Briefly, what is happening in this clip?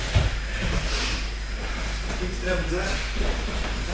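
Indistinct voices talking.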